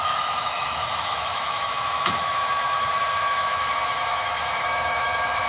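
HO scale model train running on the layout: a steady whir with thin steady tones, and one sharp click about two seconds in.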